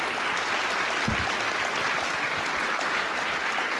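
Lecture audience applauding steadily, with one low thump about a second in.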